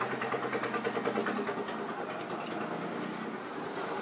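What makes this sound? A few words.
machine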